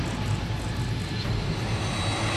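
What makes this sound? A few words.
jet engine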